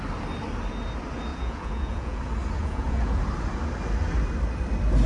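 Hong Kong double-decker tram running along its tracks, heard from on board: a steady low rumble mixed with the noise of the road traffic around it, growing a little louder toward the end.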